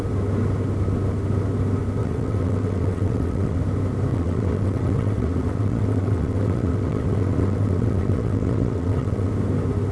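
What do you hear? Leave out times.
Steady low drone of a turboprop airliner in cruise, heard from inside the cabin, with a fainter steady high tone above it.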